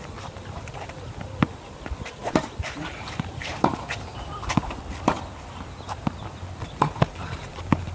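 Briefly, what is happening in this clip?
Tennis balls being hit with a racket and bouncing on a hard court.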